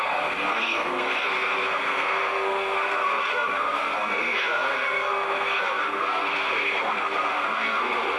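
CB radio receiving distant stations during a skip opening: garbled, overlapping voices over steady hiss, with steady whistle tones coming and going as carriers clash.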